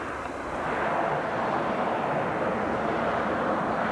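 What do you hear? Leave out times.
Distant diesel train running along the line, a steady rumbling hiss.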